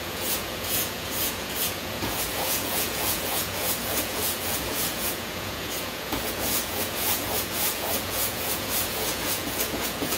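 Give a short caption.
Flat paintbrush loaded with acrylic paint brushed back and forth across a canvas board: a continuous run of light, scratchy, rhythmic strokes as wet paint is blended.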